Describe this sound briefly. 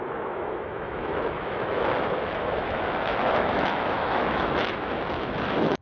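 Jet engines of a four-ship formation of fighter jets passing overhead.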